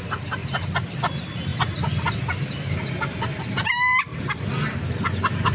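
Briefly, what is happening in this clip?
Chickens clucking and chattering steadily.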